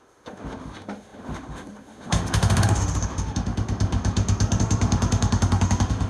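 Royal Enfield Bullet's single-cylinder engine cranking unevenly for about two seconds, then catching and settling into a loud, even idling thump. It is running through a freshly fitted louder aftermarket silencer.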